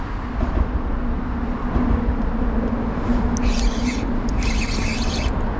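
Fishing reel cranked in two short rasping bursts, about three and a half and four and a half seconds in, as a fish is hooked and the rod bends. Under it runs a steady low rumble and a faint steady hum.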